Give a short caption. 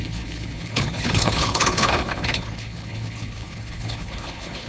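Chairlift ride: a steady low hum with faint wind hiss.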